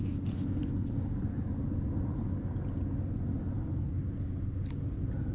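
Steady low engine rumble with an even hum, and one short sharp click about four and a half seconds in.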